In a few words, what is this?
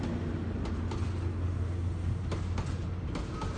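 train horn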